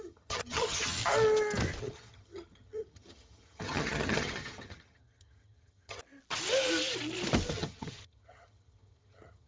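Three electric-shock buzzes from a shock device, each about a second long, with a man yelping in pain during the first and third.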